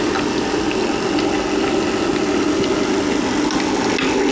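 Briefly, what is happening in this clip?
Halling motor bogie of an H0m model tram locomotive running along the track: a steady low motor hum with the wheels clicking on the rails.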